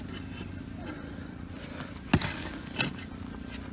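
Pick mattock (chibanca) striking hard, stony soil in a trench: one sharp strike about two seconds in, then a lighter one a little later.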